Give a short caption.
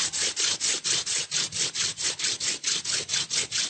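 Hand-drill fire-making.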